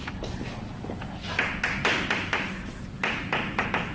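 Chalk writing on a blackboard: irregular sharp taps and short scratchy strokes, sparse at first and coming in quick clusters over the second half.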